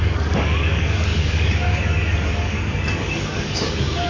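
Passenger train coach rolling slowly out of a station, heard through an open door or window: a steady low rumble with wheel and track noise.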